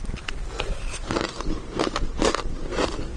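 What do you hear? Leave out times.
Close-miked eating of shaved ice: a metal spoon scoops from the tub.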